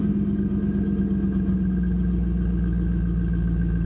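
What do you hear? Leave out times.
A 1991 Chevrolet Camaro's engine running through a 3-inch Flowmaster exhaust.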